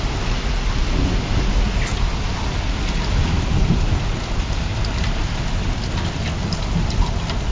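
Heavy rain falling steadily on pavement and parked cars, a dense hiss with scattered drop splashes and a deep rumble underneath.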